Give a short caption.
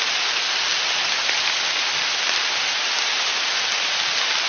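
Heavy summer rain falling on a weeping willow's leaves: a steady, even hiss with no thunder.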